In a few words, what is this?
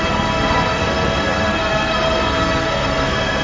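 drone noise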